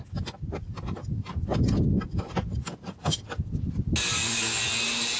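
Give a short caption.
Hand work on the barn's metal door-latch brackets: scattered clicks, knocks and rubbing.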